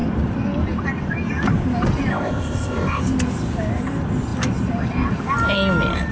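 Steady road and engine noise heard from inside a moving car's cabin, with faint talking over it.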